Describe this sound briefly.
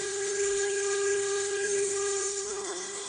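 2.2 kW CNC router spindle running with a steady, high-pitched whine while its small engraving bit mills copper-clad circuit board.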